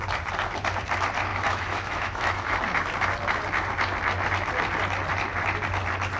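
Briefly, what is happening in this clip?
Audience applause: a few scattered claps.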